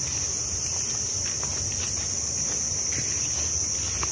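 A steady high-pitched drone of insects, with footsteps crunching on dry leaf litter.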